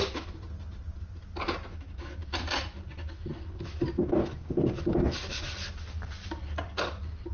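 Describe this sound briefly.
MDF panels and metal hardware handled and fitted together by hand: scattered light knocks, clicks and wood rubbing on wood as the parts are set in place and wing nuts threaded onto bolts.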